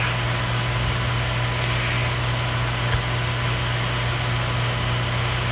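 Steady faint hiss with a constant low electrical hum: background noise of the interview line while the guest's microphone is muted for a sneeze.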